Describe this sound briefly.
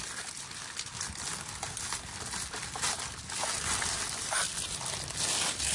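Small wood campfire crackling.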